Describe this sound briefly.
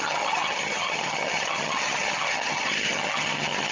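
Electric drill mounted upright, running steadily as it bores a hole through a flat steel bar.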